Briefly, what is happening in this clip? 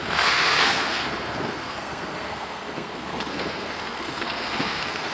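Wind rushing over the microphone above choppy river water washing.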